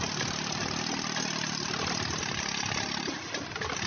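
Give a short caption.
Steady engine-like running of a miniature toy bulldozer tractor as it works.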